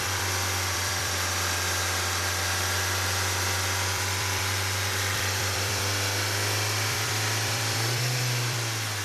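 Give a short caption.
Ford 2.0L Split Port four-cylinder engine running.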